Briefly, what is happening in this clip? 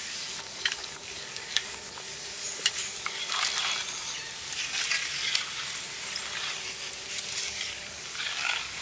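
Pot of boiling water with soya chunks bubbling as basmati rice is stirred in with a ladle, the ladle scraping and knocking now and then against the metal pot.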